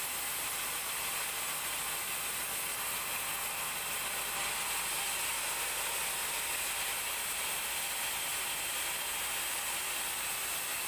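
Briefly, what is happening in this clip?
Large band sawmill running and cutting through a big mahogany log: a steady, loud, noisy whine of the blade in the wood.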